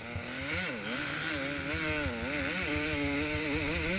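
Dirt bike engine heard close up from the rider's own bike, its pitch dipping and climbing again about half a second in, then rising and falling repeatedly as the throttle is worked.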